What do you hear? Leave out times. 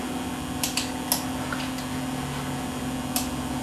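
Computer mouse clicking: about eight short, sharp clicks at irregular intervals over a faint steady hum.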